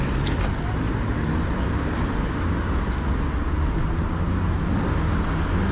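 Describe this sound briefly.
Wind and road noise on a GoPro's microphone while riding a bicycle through city streets: a steady rumble with passing traffic, broken by scattered sharp clicks and rattles.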